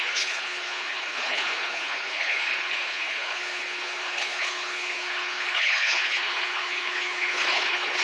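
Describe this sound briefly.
Truck wheel rim production machinery running: a steady hum over a wash of mechanical noise.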